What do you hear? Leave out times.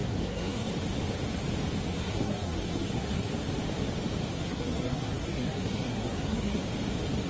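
Water pouring over a low weir's spillway and rushing downstream: a steady, unbroken rushing noise.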